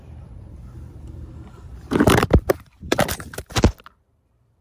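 The camera being set down and toppling over: rumbling handling noise on the microphone, then a clatter of several sharp knocks and clunks as it hits and settles about two to four seconds in, after which the sound drops out abruptly.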